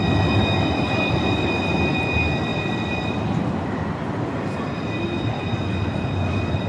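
Alstom Citadis tram running along its street track and drawing away, its sound slowly fading, with a steady high whine over the rumble of the running gear.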